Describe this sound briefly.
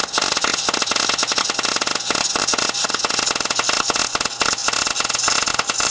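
MIG (wire-feed) welder arc crackling as a bead is run on steel tubing.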